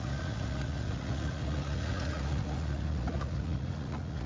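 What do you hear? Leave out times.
Jeep Cherokee off-road engines revving hard on a steep muddy climb, the revs rising and falling sharply.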